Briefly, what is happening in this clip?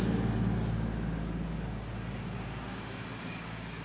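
A steady low engine-like hum with a deep rumble, fading slowly.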